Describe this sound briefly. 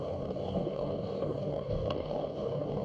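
Steady wind and tyre noise from a moving bicycle, heard through a bike-mounted camera's microphone, with a few faint clicks.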